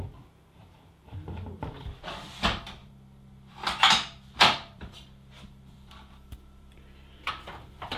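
Several short knocks and scrapes as a black-tailed deer mount is handled and hung on the wall, the loudest a pair just past the middle. A faint low steady hum runs underneath and stops near the end.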